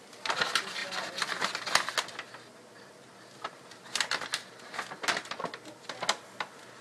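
Brown paper bag crinkling and rustling as a large cat shifts around inside it. It comes as crackly bursts, one starting about half a second in and another from about four seconds in.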